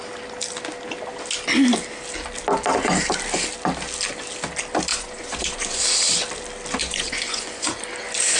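Eating sounds: wet squelching of fingers mixing rice and curry on metal plates, with chewing and lip smacks as irregular clicks and short wet bursts. A faint steady hum runs underneath.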